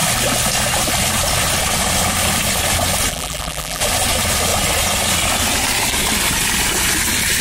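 Water running steadily out of a standing pipe spout and splashing into a small pond.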